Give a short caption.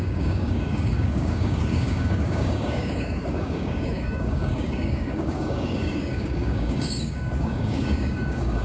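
Double-stack intermodal well cars rolling past with a steady low rumble of steel wheels on rail.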